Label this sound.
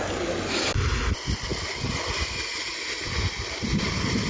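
wind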